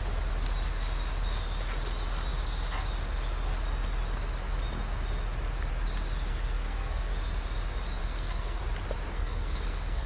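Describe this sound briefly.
Songbirds singing in quick repeated trills over a steady low background rumble.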